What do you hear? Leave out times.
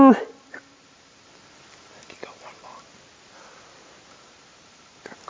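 A wounded bull moose gives one short, loud moan that wavers and falls in pitch: a death moan from the bull shot with the longbow. Faint whispering follows.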